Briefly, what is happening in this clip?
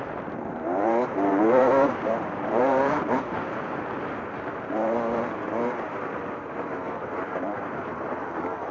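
Off-road motorcycle engine revving hard and falling back over and over, its pitch climbing and dropping with each pull.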